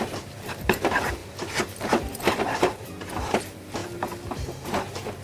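Wooden spatula stirring and scraping a thick coconut barfi mixture around a kadhai: irregular soft scrapes and knocks against the pan.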